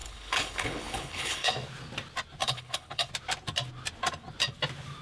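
Metallic clicks and knocks of a 17 mm socket on a breaker bar working the car's wheel nuts loose: two louder knocks, then a quick run of lighter clicks about four a second.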